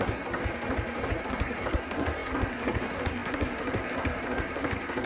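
Freshly overhauled 1952 Gardner 2LW two-cylinder diesel engine running steadily with an even, rapid beat. It is about four hours into its test run and running without problems.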